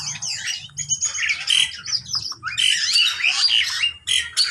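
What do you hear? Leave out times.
A crowded mixed-species aviary of cage birds calling all at once: a continuous din of many short, overlapping calls.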